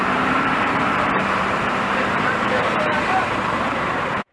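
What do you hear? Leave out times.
Roadside traffic sound of motor vehicle engines mixed with people talking, broken by two abrupt cuts.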